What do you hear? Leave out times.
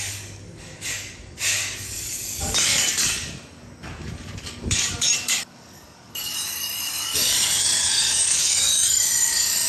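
Steel cleaver blade, forged from truck leaf spring, held against a belt-driven grinding wheel.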